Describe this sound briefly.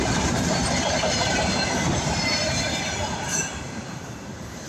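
A freight container train rolling past: steady wheel-on-rail rumble and clatter that swells and eases as the wagons go by, with a faint high metallic whine from the wheels.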